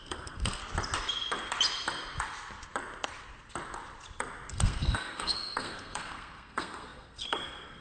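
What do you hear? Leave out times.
Table tennis rally: a celluloid/plastic ball is struck back and forth with rackets, one faced with Nittaku Genextion rubber, and bounces on the table. It makes a quick, steady run of sharp clicks, many ringing with a short high ping, with a few duller low thumps among them.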